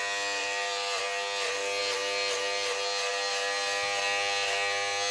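Philips Norelco Multigroom 3100 cordless beard trimmer running at a steady pitch as it is drawn over beard stubble along the jaw and neck.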